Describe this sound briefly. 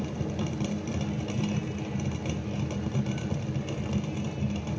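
Table-top wet grinder running steadily, its stone rollers turning in the steel drum and grinding soaked horse gram and rice into dosa batter: a steady low motor hum.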